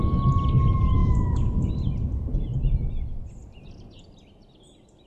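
Outdoor nature ambience: birds chirping over a low background rumble, with a long steady whistled tone that dips in pitch about one and a half seconds in. It all fades out about three and a half seconds in.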